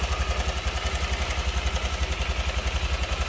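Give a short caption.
Honda Vario scooter's single-cylinder four-stroke engine idling with a rough, clattery running sound, which the mechanic puts down to a worn cam chain tensioner.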